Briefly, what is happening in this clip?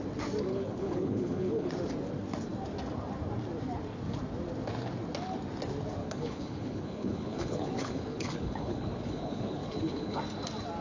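Tennis rally.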